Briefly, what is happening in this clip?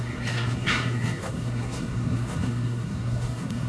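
Pen scratching across sketchbook paper in short drawing strokes, with a few louder ticks, over a low, evenly pulsing hum.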